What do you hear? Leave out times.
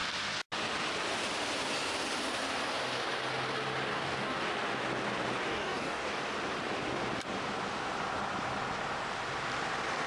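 Steady rushing outdoor noise.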